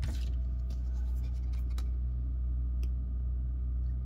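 Light scratching and a few faint clicks of a sleeved trading card being slid into a rigid plastic top loader, over a steady low hum.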